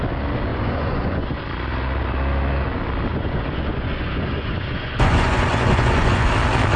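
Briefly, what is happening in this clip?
Microlight trike engine running.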